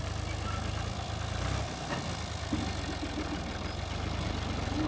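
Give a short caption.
Al-Ghazi tractor's diesel engine running steadily under load as it pulls a seed drill, slowly growing fainter as it moves away.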